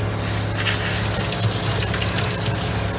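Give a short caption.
Handheld shower sprayer spraying a steady stream of water onto a dog's wet coat in a grooming tub, with splashing, over a steady low hum.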